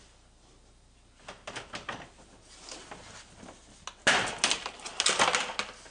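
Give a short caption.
A cordless drill spinning out the bolts that hold a car's plastic belly pan, in two short runs of whining, with clicks and knocks of bolts and plastic between them.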